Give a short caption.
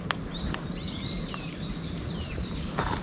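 Wild birds calling.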